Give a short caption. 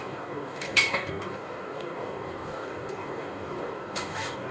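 Silicone spatula stirring broccoli and jicama in a nonstick frying pan: a few short clatters and scrapes against the pan.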